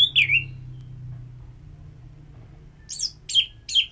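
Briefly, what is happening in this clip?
Orange-headed thrush singing loudly.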